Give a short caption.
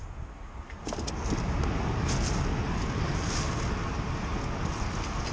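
Plastic rubbish bags rustling and crinkling as they are handled and moved inside a metal waste bin, with scattered clatters and knocks of items being shifted.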